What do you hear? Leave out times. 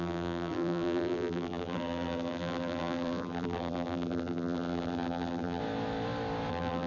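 Cracker box race boat's small-block Chevy V8 running hard at full race speed.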